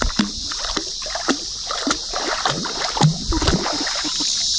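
Scattered knocks, splashes and drips as a jug line is hauled in by hand with a gafftopsail catfish hanging from it, over a steady high drone of insects.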